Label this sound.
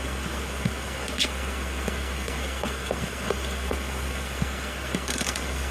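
phone handling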